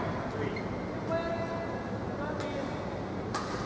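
Badminton court sounds: short squeaks of players' shoes on the court floor, and sharp hits of a racket on a shuttlecock, the loudest about three and a half seconds in, over a steady hall murmur.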